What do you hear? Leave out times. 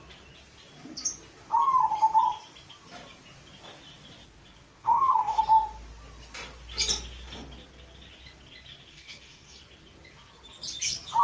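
Zebra dove (perkutut) cooing.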